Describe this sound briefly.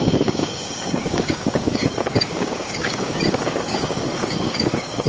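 A vehicle rattling and bumping along a rough dirt road, with irregular knocks and clatter over a steady running noise.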